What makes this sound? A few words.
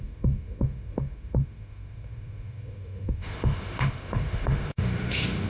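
mortar and pestle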